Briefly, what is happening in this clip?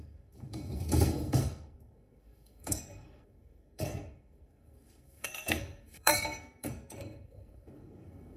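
Ceramic bowls and dishes knocking and clinking as they are stacked and put away on a cupboard shelf: a string of sharp knocks.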